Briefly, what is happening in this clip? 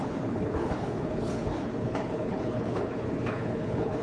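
A New York City subway train running on the track in an underground station: a steady rumble of steel wheels on rail with repeated clicks over the rail joints and a steady whine.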